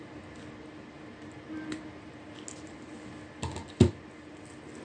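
Jewellery pliers and unakite chip beads being handled as a crimp is squeezed flat: a few light clicks, then a single sharp knock just after four seconds in.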